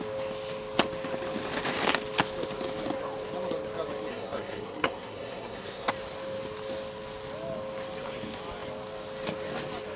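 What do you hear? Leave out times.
A steady machine hum holding two close, unchanging tones, with scattered sharp clicks over an even background hiss.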